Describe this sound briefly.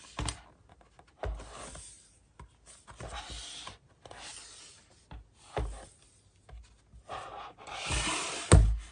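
Stiff pages of a lift-the-flap picture atlas being turned one after another.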